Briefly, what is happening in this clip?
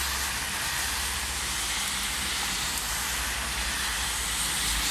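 Steady rain hissing during a thunderstorm, over a low rumble that swells and fades several times.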